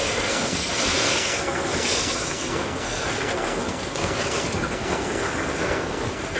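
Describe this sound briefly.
Loaded coal wagons of a long Babaranjang coal train rolling slowly, a steady grinding rumble of wheels on rail with clatter from the cars.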